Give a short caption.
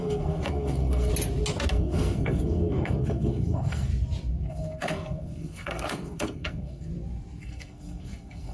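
Irregular metallic clicks, clinks and knocks of hand tools and loose parts being handled while unbolting an engine's cooling fan shroud and fan clutch.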